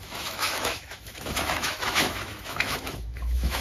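Irregular rustling and crinkling of a plastic bag and a fabric drawstring project bag as a knitting project is packed away and the drawstrings are pulled shut.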